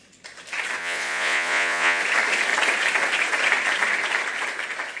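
Audience applauding. The clapping starts about half a second in, builds within a second, then holds steady and tails off near the end.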